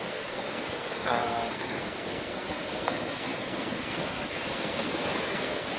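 Rough sea surf breaking and washing around shoreline rocks: a steady rush of waves.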